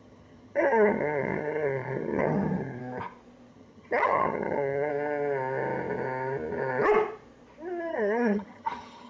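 Black poodle growling and barking as it bites at a grooming brush. There are two long wavering growls of about two to three seconds each, with sharp barks at the start of the second and at its end, then a shorter whining growl near the end.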